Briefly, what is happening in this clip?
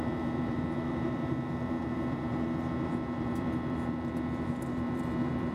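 Boeing 737-800 cabin noise in flight: the steady drone of its CFM56-7B turbofan engines and the airflow past the fuselage, heard from a window seat by the wing, with a strong steady low hum and a fainter high tone over it.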